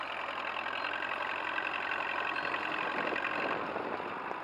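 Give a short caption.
Vintage Caterpillar crawler tractor's diesel engine running steadily under load as it pulls a trailed plough, with the crack of its exhaust; it grows louder and rougher.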